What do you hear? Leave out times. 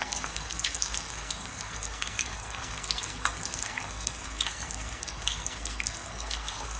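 Fish cakes deep-frying in hot oil in a stainless steel pan: a steady sizzle with many small crackles and pops.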